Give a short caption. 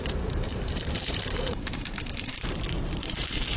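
Crisp fried coating crackling as fingers tear apart a piece of vegan fried chicken.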